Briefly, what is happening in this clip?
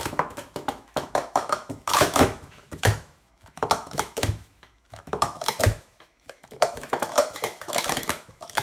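Speed Stacks Pro Series 2 plastic cups being stacked up and down into pyramids at speed on a stacking mat: rapid clattering of plastic cups on one another, in quick runs broken by short pauses, with a few heavier thuds.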